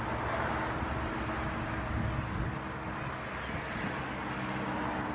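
Steady low hum of a running engine, with a low outdoor rumble underneath.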